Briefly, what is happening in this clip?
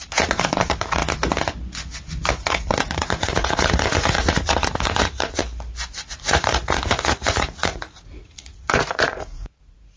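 Clear nano tape (double-sided gel tape) crackling and clicking as the sticky bubble is pressed and handled between the fingers.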